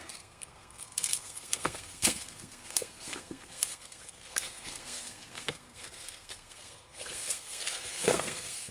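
Thick callaloo stems being snapped and torn off by hand, with the leafy bunch rustling: an irregular run of crisp snaps and crackles, busiest near the end.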